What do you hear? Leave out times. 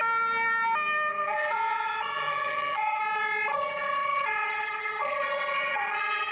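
Emergency vehicles' engines and road noise, the engines rising as they pull away.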